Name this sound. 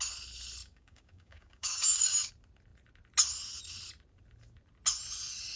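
lorikeet chick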